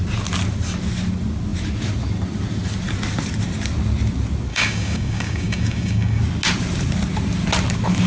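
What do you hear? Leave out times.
Clear plastic packaging bag crinkling and rustling as hands handle folded cotton baby towels.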